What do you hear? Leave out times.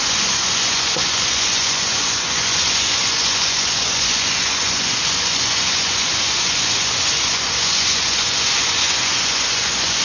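Chicken breast frying in a pan, a steady sizzle that runs on without a break.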